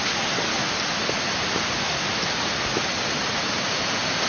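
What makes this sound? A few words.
waterfall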